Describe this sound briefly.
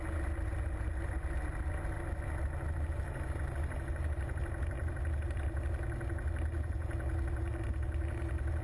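Harley-Davidson Fat Bob's V-twin engine running steadily while cruising, mixed with wind and road noise over the microphone.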